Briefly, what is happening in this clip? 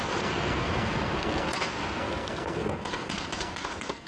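Aerial firework shells bursting in a finale barrage.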